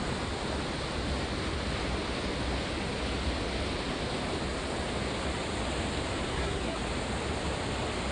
玉門關, 埔里鎮成功里 - stream
stream
Binaural recordings
Sony PCM D100+ Soundman OKM II